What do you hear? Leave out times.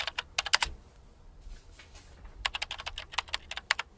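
Typing on a computer keyboard.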